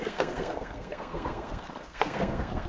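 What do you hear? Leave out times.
Kayak being paddled, with irregular paddle splashes and knocks, while strong wind buffets the microphone with a heavy low rumble.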